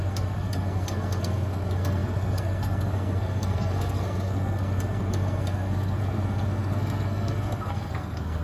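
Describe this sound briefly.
Komatsu D85EX crawler bulldozer's diesel engine running while it works, a steady low drone whose pitch shifts as the load changes.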